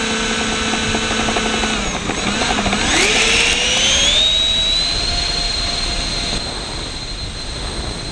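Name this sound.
ducted fan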